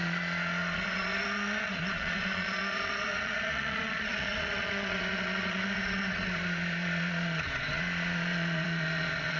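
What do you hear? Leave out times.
Sport motorcycle engine pulling and easing off through a series of bends, its note rising and falling.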